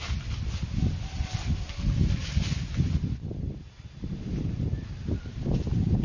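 Irregular rustling and crackling of footsteps through leaf litter and undergrowth, over a low rumble of wind on the microphone.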